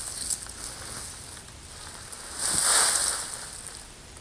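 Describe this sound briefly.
Soil and sweet potato vines spilling from an upturned fabric grow bag onto a plastic tarp: rustling and crackling.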